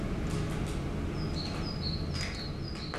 Glauzig Factory Ruin
Glauzig, factory, ruin, salt, sugar, tobacco, DDR, Background Listening Post